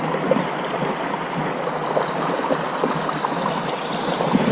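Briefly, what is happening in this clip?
Water running steadily in a small stream channel, a continuous even rush with no distinct events.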